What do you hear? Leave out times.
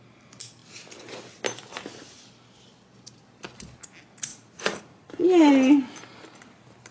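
Small metal clicks and clinks of swivel snap hooks on a webbing strap being handled and clipped onto a bag's metal rings.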